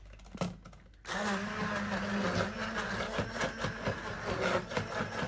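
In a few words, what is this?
hand blender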